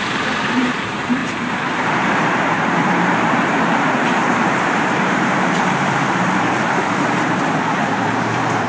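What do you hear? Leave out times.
City street traffic: a steady wash of passing cars.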